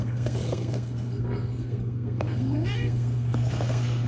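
A domestic cat giving two short, rising meows while playing with a feather wand toy, one about two and a half seconds in and another about a second and a half later, over a steady low hum.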